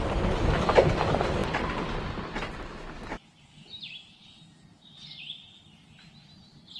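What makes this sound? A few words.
truck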